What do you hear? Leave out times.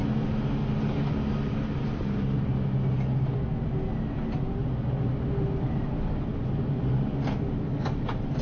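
Kubota M7060 tractor's diesel engine running steadily while it drives an 80-inch Pronovost snowblower. A few light clicks and brief rising and falling whines sit over the hum.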